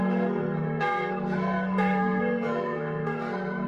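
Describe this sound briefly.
The Dom Tower's five swinging bronze church bells (Agnes minor, Kruisklok, Benignus, Adrianus and Jezus Maria Johannes) pealing together, heard close up in the bell chamber.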